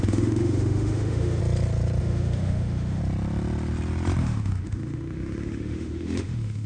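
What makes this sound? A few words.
dirt bike engine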